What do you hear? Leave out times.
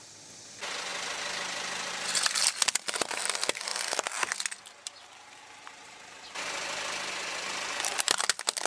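Car tyre rolling over and crushing plastic toys and water-bead-filled plastic bottles: sharp cracking and crunching of plastic over the car's engine running. The sound comes in several short clips, each cutting off abruptly.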